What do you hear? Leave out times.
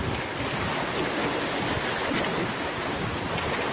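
Water rushing and splashing along the hulls of a Telstar 28 trimaran sailing at speed, with wind buffeting the microphone.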